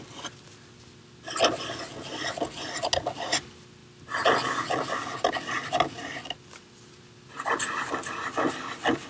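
Felt-tip marker scratching faintly on paper in short, quick strokes as small scalloped feather lines are drawn, in three spells with short pauses between.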